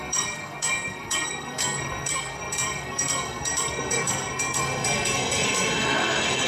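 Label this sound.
passing train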